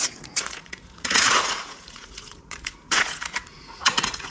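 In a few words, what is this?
hoe in concrete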